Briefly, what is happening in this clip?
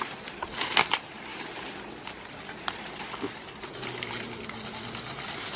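Leaves and branches rustling.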